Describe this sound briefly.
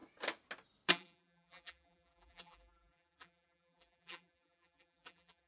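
Irregular clicks and knocks of hands handling a Singer sewing machine while setting it up for threading.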